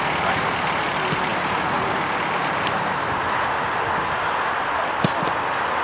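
Steady hiss of distant road traffic, with one sharp knock about five seconds in.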